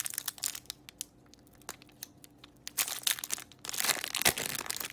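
Foil wrapper of a Pokémon trading card booster pack crinkling and tearing as it is opened by hand. The crackling comes in bursts, loudest from about three to five seconds in.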